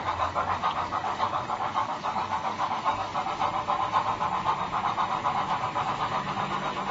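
Recorded steam exhaust chuffing from the DCC sound decoder's small speaker in a Bachmann OO gauge WD Austerity 2-8-0 model locomotive, a steady, even beat of about four or five chuffs a second as the engine works along with its train.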